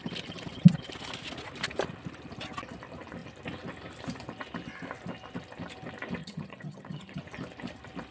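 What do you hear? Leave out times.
Onion and tomato mixture bubbling and sizzling in a pot, a steady crackle of small pops.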